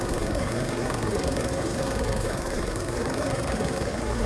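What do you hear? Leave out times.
Harley-Davidson Shovelhead V-twin motorcycle engine idling steadily, its firing pulses even, with no revving.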